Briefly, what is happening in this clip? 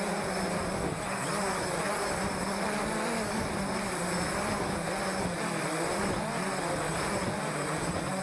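A multirotor drone's electric motors and propellers whining steadily, heard close up from on board.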